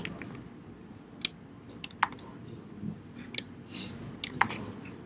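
Scattered, faint computer keystrokes and clicks, a sharp tap every second or so, made while editing code.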